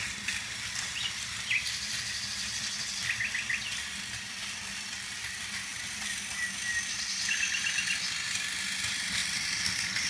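Battery-powered motorized Thomas the Tank Engine toy train running steadily, its small motor giving a constant hum and its wheels a light rattle on plastic track while it pulls a long line of cars. A few short high chirps come twice.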